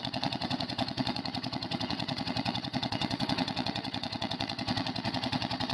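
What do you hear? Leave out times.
A 7.5 hp pump-set engine running steadily at a constant speed with a fast, even firing pulse. It is driving the water pump that feeds water down the drill pipe during borewell drilling.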